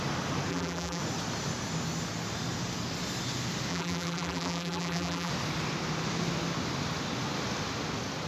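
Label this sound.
bus engine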